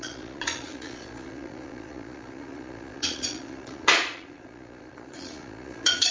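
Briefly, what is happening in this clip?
A metal spoon clinking and knocking against a glass mixing bowl and a cream tub while scooping firm cream.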